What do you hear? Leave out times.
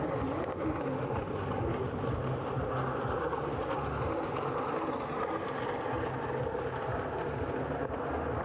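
Racing jet skis' engines running together at speed, a steady, loud mix of engine noise with a wavering pitch.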